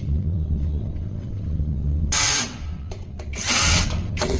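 Cordless drill-driver running in short bursts, driving screws into the metal battery cabinet frame; the bursts start about halfway through and come roughly a second apart.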